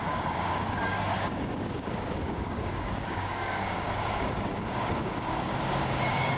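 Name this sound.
scraper engine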